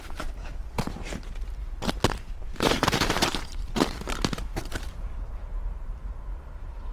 sonopoetic path - broken maple tree